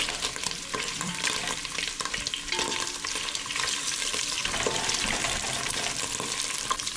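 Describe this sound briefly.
Beef pieces frying in ghee in a metal sufuria, sizzling steadily, while a wooden spoon stirs and scrapes the pot with frequent short clicks.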